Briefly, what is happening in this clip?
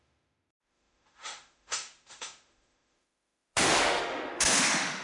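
Rifle shots.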